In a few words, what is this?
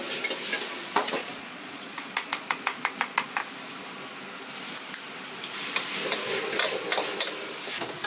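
wok stir-frying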